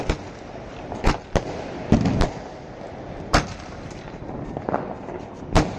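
Aerial fireworks going off: about nine sharp bangs at uneven gaps over a constant crackle and hiss.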